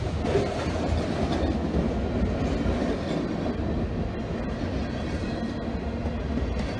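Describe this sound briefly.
Freight train of covered hopper cars and gondolas rolling past right beside the track: a steady, loud rumble of steel wheels on rail with repeated clacking as the wheels cross rail joints.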